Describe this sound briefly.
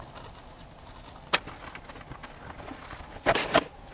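Light handling noise as hands move a paper towel over the Sony ICF-2010 radio's circuit board and plastic case.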